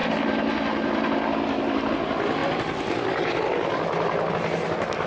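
Helicopter with a two-bladed main rotor flying past, the rotor beating in a rapid steady rhythm over a steady engine hum that drops in pitch a little after halfway through.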